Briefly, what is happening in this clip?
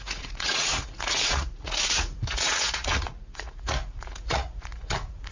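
Fluffy blue slime mixed with foam beads being poked, squeezed and stretched by hand: a steady run of sticky clicks and crackles.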